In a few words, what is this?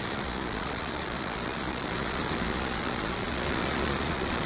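ocean surf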